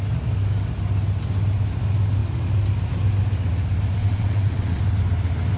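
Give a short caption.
Diesel-electric locomotive engine running with a steady low drone as it slowly hauls a passenger train out of the station toward the listener, growing slightly louder as it nears.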